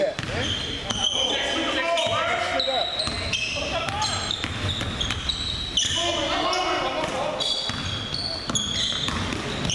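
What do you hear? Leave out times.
Live basketball play in a large, echoing gym: a basketball dribbled and bouncing on the hardwood court, with sneakers squeaking and players calling out.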